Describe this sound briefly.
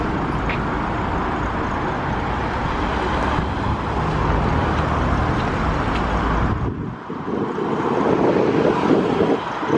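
Road traffic.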